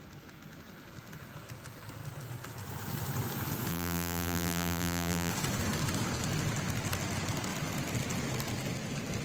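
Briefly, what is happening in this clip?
N-scale Kato Santa Fe Super Chief model train running past on Atlas track: a rolling whir with fine, rapid clicking of wheels on the rails.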